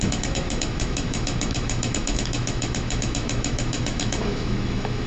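Computer mouse button clicked twice, then clicked rapidly and evenly, about seven times a second, for some four seconds, as the scroll-down arrow of a list is pressed over and over.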